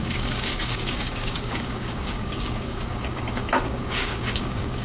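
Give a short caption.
Scattered light clicks and knocks from hands working on a foam RC model jet and its small parts on a tabletop.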